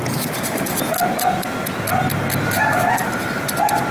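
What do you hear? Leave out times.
Loose gravel clicking and crunching in quick, irregular ticks, with a few short faint calls repeating in the background.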